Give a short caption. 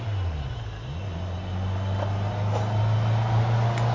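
An engine running steadily with a low hum.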